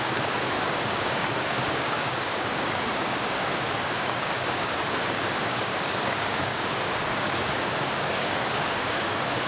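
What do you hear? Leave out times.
Waterfall cascading down mossy rock tiers: a steady, unbroken rush of falling water.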